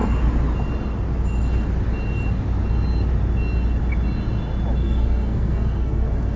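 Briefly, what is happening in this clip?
City street traffic: a steady low rumble of passing vehicles and engines, with faint short high tones recurring on top.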